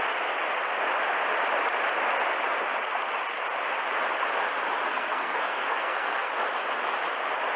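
Rough sea churning and foaming over shoreline rocks, a steady hiss of surf with no single wave crash standing out.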